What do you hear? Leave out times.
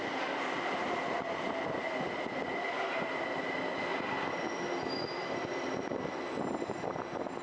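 São Paulo Metro subway train running into an underground station and slowing to a stop, loud throughout. A whine falls in pitch as it slows.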